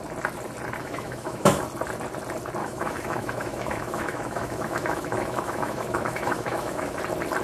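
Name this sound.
boiling soup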